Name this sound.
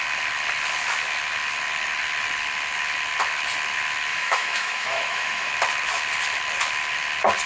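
strip handling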